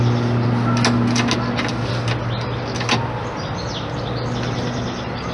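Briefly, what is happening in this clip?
Hands working at the rear of a motorcycle, taking parts off.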